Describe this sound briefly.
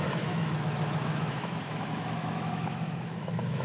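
Porsche Cayenne S's 3.6-litre twin-turbo V6 running at low revs as the SUV crawls over rough dirt, with tyre and gravel noise over much of it and a few sharp knocks from the running gear.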